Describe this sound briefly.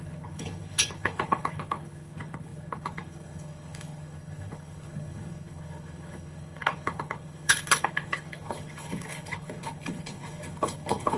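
Four short runs of quick, light clicks and taps from a plastic spoon scraping and knocking against a small bowl and a wooden mortar as sauces are spooned in and stirred.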